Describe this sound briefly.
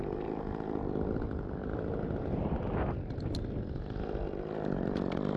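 Two-stroke chainsaw running.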